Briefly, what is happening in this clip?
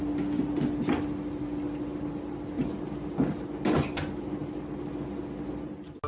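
A steady low hum with a few light knocks and taps scattered through it.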